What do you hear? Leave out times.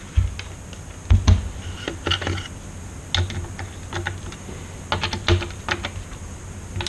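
Scattered clicks and taps from handling a Wheeler torque screwdriver and a rifle in a carbon fibre stock.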